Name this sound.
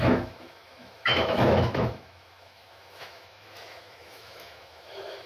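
drawer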